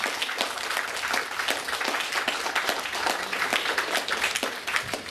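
Applause: many hands clapping, dense and continuous.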